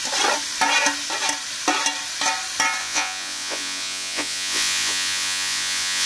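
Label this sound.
hiss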